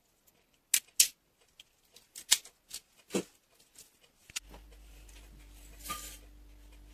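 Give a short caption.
Roasted peanuts being shelled by hand, a run of sharp shell cracks.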